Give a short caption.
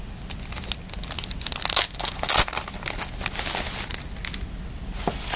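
Plastic shrink-wrap being torn off a CD package.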